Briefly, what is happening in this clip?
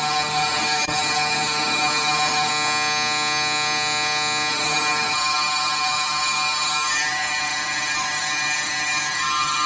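Corded electric hair clippers running with a steady buzz while cutting hair at the temple and sideburn.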